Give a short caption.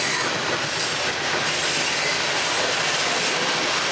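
Coal train's hopper cars rolling past close by: steel wheels running on the rails with a steady, loud noise.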